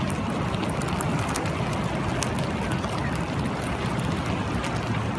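Rain falling on a shallow stream and its pool, many small scattered drop ticks over the steady low rush of the flowing water.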